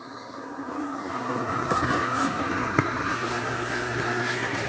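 A steady mechanical hum with a whine that slowly rises in pitch, gradually getting louder, and a few faint clicks.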